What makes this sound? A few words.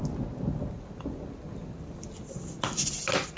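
lamp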